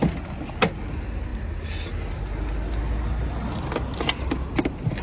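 Low rumble of wind and handling on a phone microphone, with a few scattered clicks and knocks: a sharp one about a second in and several more later, as he walks to the car and handles keys and the door.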